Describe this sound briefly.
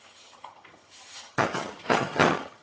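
Bar clamps being taken off and heavy solid-timber panels being shifted and stacked on a wooden workbench.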